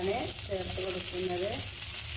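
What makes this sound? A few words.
frying food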